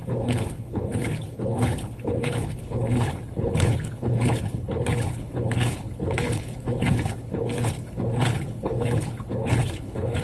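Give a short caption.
Consul 16 kg top-load washing machine agitating a sudsy load of socks.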